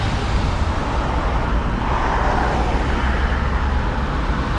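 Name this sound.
siren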